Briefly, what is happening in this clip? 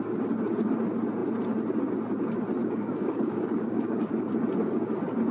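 Steady cabin noise of a Bombardier CRJ 1000 jet airliner in cruise flight: an even, deep roar of engines and airflow heard inside the cabin.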